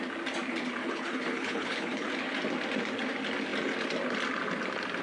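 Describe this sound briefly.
Model steam locomotive and coaches running on model railway track: a continuous clattering rattle of small metal wheels over the rail joints and points.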